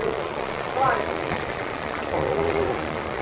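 Heavy rain pouring down in a storm, a steady rushing noise. A voice sounds briefly a couple of times over it.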